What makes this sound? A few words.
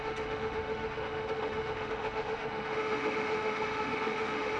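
lathe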